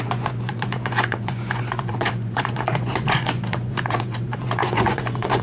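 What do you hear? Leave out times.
Clear plastic blister packaging and clear plastic ties crackling with rapid, irregular clicks as they are pulled off a plastic action figure.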